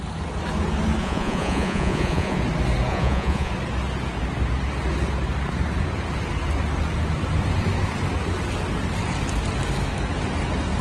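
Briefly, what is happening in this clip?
City road traffic: a steady rumble of vehicle engines and tyre noise.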